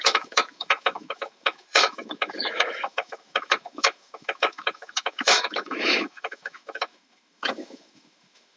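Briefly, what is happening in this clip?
Screwdriver driving small screws into the metal body of a CADAC gas grill to fix neodymium magnets: runs of quick clicks and ticks.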